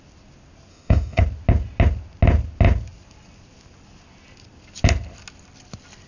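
A JBL subwoofer driven by a homemade 2SC5200/2SA1943 transistor amplifier giving six quick, loud bass thumps, then one more about two seconds later. These are power-on pops as the alligator clip touches and leaves the amplifier's supply wire.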